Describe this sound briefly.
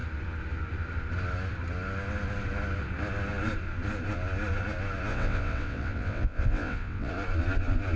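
A 250 cc enduro motorcycle's engine revving up and down as it climbs rough single track, with the throttle opening and closing constantly.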